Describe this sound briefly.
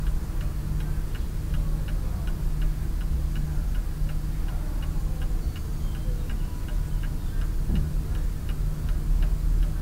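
A clock ticking steadily and evenly over a low, steady room hum.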